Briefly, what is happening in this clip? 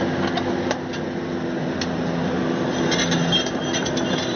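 Liebherr R954C demolition excavator running steadily.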